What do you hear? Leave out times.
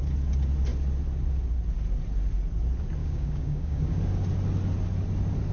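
Jeep Wrangler TJ's 4.0-litre inline-six running while driving, heard from inside the cabin with road noise.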